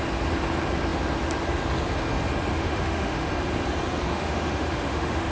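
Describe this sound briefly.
Steady background noise of a large indoor space: an even hiss with a faint constant hum and no distinct events.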